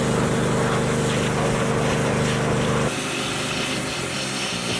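Pressure washer running, its pump humming steadily under the hiss of the water jet blasting grime off an engine block. About three seconds in the hum drops away and the spray hiss carries on.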